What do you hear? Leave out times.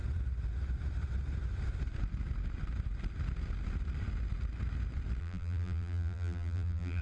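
Piston engine and propeller of a high-wing light airplane droning steadily in flight, heard from inside the cockpit.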